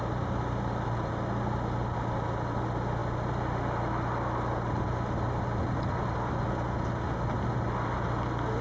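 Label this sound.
electric train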